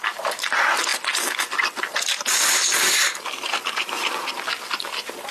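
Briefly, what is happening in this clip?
Close-miked eating sounds of spicy instant noodles.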